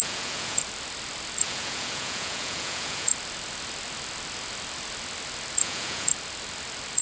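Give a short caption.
A steady, high-pitched 7842 Hz pure sine-wave test tone, one unchanging pitch held throughout.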